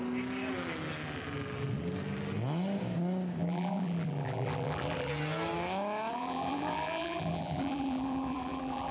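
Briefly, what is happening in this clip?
A car drifting in circles, its engine revving up and falling back again and again, with tires squealing on the asphalt.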